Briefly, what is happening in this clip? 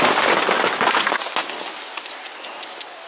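A long wooden pole beating the branches of a medlar tree.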